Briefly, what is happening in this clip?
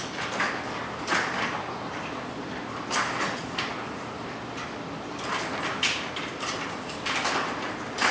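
Ball rolling and rattling around the plastic channel of a Bergan Turbo Track cat toy in irregular spurts as a cat bats it along.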